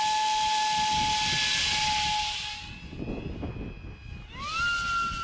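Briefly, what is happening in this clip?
Electric RC plane's Leopard 2060kv inrunner motor and 4.7x4.7 propeller at high power.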